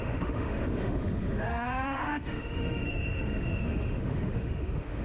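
Heavy wind rush and rolling rumble on the microphone of a mountain bike descending fast. A short rising call comes about a third of the way in. After it, a high steady squeal lasts about two seconds.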